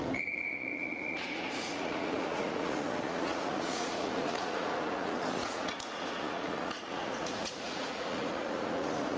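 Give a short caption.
Ice hockey game sound in an echoing rink.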